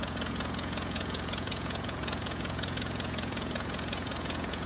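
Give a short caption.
Curtiss OX-5 water-cooled V8 engine of a 1928 Command-Aire biplane running steadily on the ground, turning its wooden-looking two-blade propeller, with an even, unbroken engine note throughout.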